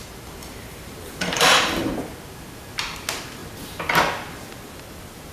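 Panelled closet door being opened: a sharp knock-like click about one and a half seconds in, the loudest, then a few lighter clicks and knocks as it swings open.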